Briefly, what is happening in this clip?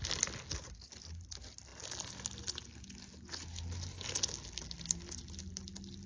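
Clear crunchy slime packed with plastic perler beads being pressed, squeezed and stretched by hand: a dense, irregular crackling and crunching as the beads click and shift in the slime.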